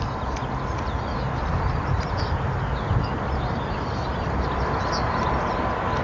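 CRRC Bison electric locomotive approaching from a distance: a steady low rumble with a faint thin whine.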